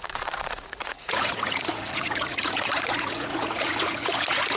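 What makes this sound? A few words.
fish scaling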